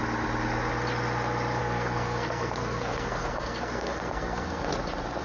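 Chevrolet Silverado pickup truck driving slowly past on gravel: a steady low engine hum, with small pops and crunches of gravel under the tyres.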